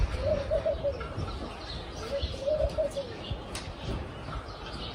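A dove cooing twice, each a short phrase of soft coos, with faint chirping of small birds.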